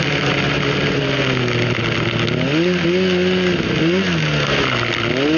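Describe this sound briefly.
Snowmobile engine revving up and down over and over as the throttle is opened and eased off along the trail.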